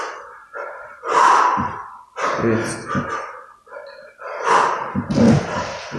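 A man breathing hard and sharply through a set of kettlebell snatches, a forceful breath about every second. Some breaths near the end carry a short voiced grunt.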